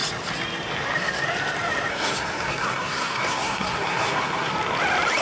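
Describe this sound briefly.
Whine of a scale RC crawler's electric motor and gearbox, rising and falling in pitch with the throttle as the truck crawls.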